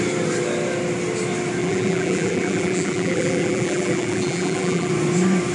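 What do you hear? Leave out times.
Automatic car wash heard from inside the car: water spray and cloth strips washing over the glass over steady machinery noise.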